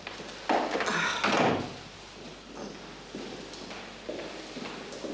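A room door being opened and shut: a sharp click about half a second in, then the door closing a moment later. Fainter scattered sounds follow.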